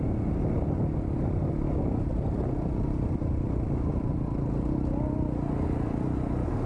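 Single-cylinder 200 cc motorcycle engine running steadily as the bike rides a rough dirt trail, with a constant noise layer over it.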